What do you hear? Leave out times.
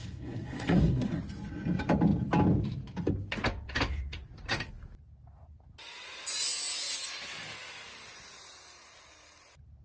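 A rapid, irregular string of knocks and clunks from hands working on car parts and tools.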